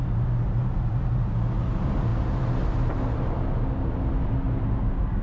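Volkswagen Kombi van driving at highway speed, heard from inside the cab: a steady engine drone over road noise.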